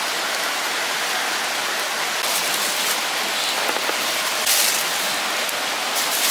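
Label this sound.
rain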